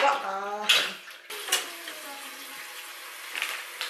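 A kitchen tap runs steadily into the sink while dishes are washed up, with a short wordless vocal sound in the first second and a half.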